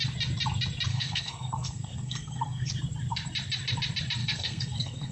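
Heron nestlings giving faint, rapid ticking begging calls in two bursts of about seven ticks a second, one near the start and one a little past the middle.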